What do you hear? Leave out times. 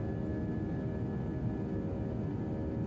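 Airliner jet engines and rushing air heard from inside the passenger cabin during the climb after takeoff: a loud, steady roar with a constant hum of several tones through it.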